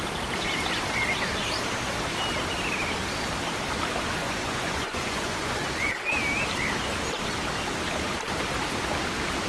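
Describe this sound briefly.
Rushing whitewater of a mountain creek pouring over boulders.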